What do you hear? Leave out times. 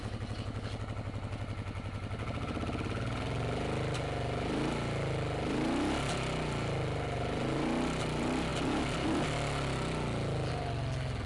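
1986 Honda Shadow VT500's V-twin engine idling steadily.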